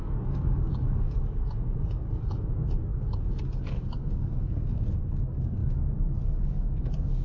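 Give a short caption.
Škoda Kodiaq's 2.0 TDI four-cylinder turbodiesel and tyre rumble while driving, a steady deep drone.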